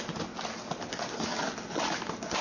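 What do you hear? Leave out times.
Cardboard shipping box being opened, with scattered scratches and taps.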